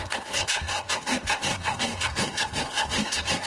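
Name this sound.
metal file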